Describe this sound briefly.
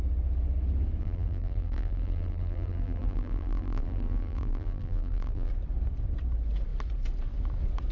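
Steady low engine and road rumble of a VW car, heard from inside the cabin while driving.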